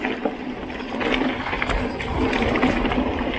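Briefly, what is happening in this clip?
Mountain bike rolling over a dirt trail: knobby tyres crunching on the ground.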